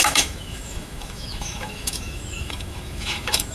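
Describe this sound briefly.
Birds chirping faintly in short repeated calls, with scattered sharp clicks and knocks over them.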